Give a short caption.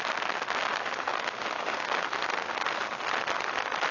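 Steady rushing wind and road noise picked up by a camera mounted on a moving ATV, an even hiss with no distinct engine note.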